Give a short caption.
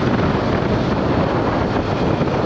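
Steady wind rush on the microphone of a moving motorcycle, a Yamaha R15 M cruising at about 50 km/h, with its engine running underneath.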